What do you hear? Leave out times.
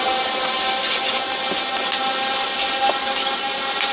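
Kitchen knife slicing raw chicken breast on a plastic cutting board: irregular soft taps and scrapes of the blade against the board, over a faint steady hum.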